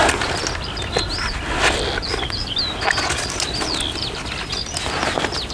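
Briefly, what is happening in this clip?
A backpack being handled and rummaged through on the ground: rustling with scattered sharp clicks, as of buckles and clasps. Small birds chirp in the background.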